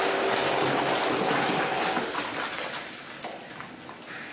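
Thick wet mass of red-pepper kimchi seasoning with shredded radish sliding off a tilted stainless-steel mixer and splattering into a steel tub, a dense wet crackle with a machine hum for the first two seconds. The pouring dies away over the last couple of seconds.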